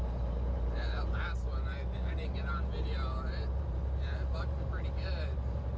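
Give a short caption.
Kenworth W900 semi's diesel engine droning steadily while it drives, heard from inside the cab.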